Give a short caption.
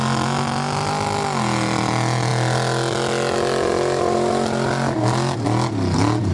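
A mud-racing vehicle's engine revs hard from a launch and holds at high revs.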